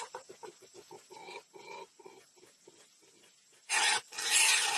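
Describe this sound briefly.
A pig squealing and grunting in distress while being held down.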